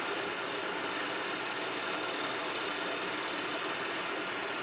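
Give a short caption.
A few scattered clicks and knocks of hands working the milling machine.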